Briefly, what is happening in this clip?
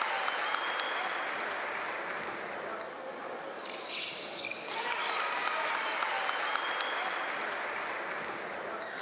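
Basketball game sound on an indoor hardwood court: the ball bouncing and short impacts from play, under continuous voices from the arena.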